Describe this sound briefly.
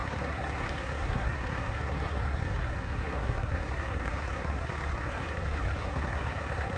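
Case International tractor's diesel engine running steadily close by while pulling a mounted plough.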